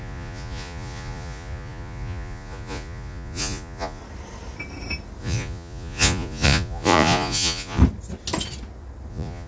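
Metal parts and hand tools being handled: scattered sharp clicks and knocks, with a rattling cluster of clinks about six and a half seconds in, over a low steady rumble.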